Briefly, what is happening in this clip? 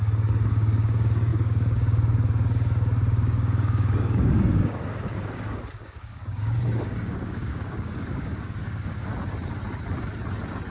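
Motorcycle engine running under way, ridden along a dirt track.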